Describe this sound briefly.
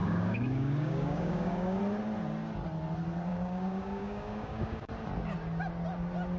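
Car engine accelerating hard.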